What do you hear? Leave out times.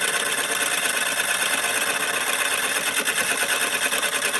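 Chisel cutting a wooden blank spinning on a homemade wood lathe driven by a washing-machine spin-dryer motor: a steady scraping, broken by several short gaps where the tool lifts off the wood.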